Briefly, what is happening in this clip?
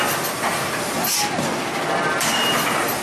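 Steady rumbling machinery noise in a forge yard.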